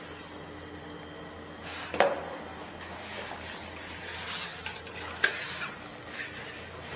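Handling noise with a few sharp metal clinks and knocks, the loudest about one and a half seconds in and another a few seconds later, as a metal-bladed paint shield is set down on the floor.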